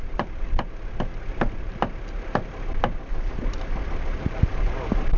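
Recovery crane truck's engine running with a low rumble, overlaid by evenly spaced sharp clicks, about two or three a second, through the first half that then thin out.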